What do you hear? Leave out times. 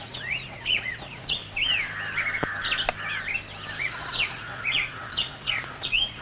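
Many small birds chirping in a dense, continuous chorus of short, quick calls, over a steady low hum, with a few faint clicks.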